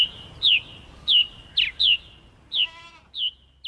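A bird calling: a series of short, high, downward-slurred chirps, about two a second, growing fainter toward the end.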